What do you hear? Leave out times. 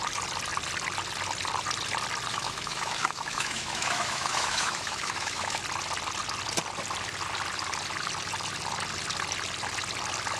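Water from a pump hose running steadily down an aluminium gold sluice box, washing dirt over the riffles.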